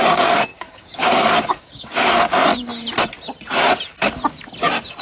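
Chickens squawking in several loud, harsh bursts, with high, thin peeping calls among them.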